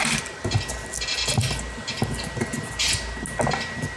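Foil lid being peeled back from a plastic yogurt cup, with scattered clicks, taps and a brief crinkle from handling the cup and lid.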